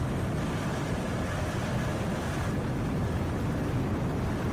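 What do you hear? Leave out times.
C-17 Globemaster III's turbofan engines running, a steady loud roar with a thin high whine.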